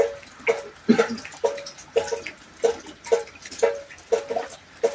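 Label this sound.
dripping water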